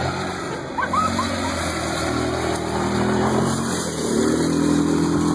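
Small youth ATV engine running under throttle as the quad rides a dirt track, its pitch rising in steps around the middle and again near the end.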